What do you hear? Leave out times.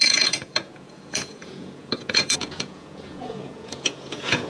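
Small bolts and nuts being fitted and tightened on a sheet-metal fan blade hub with a small open-end spanner: scattered metal clicks, taps and short scrapes.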